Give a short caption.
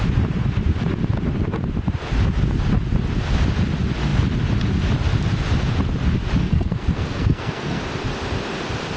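Wind buffeting the microphone in gusts, a heavy low rumble, over the wash of small waves on a sandy beach.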